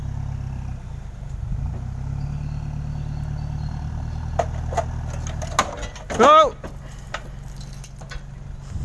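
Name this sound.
ambience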